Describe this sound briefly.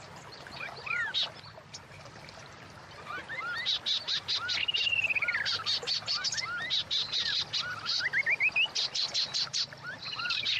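Female white-rumped shama (murai batu) calling.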